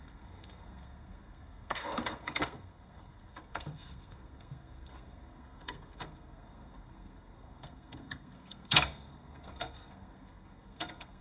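Cables being unplugged from the motherboard of a Dell OptiPlex 790 small-form-factor desktop: scattered small plastic clicks and rustling. One sharp click comes about two-thirds of the way through, the loudest sound in the stretch.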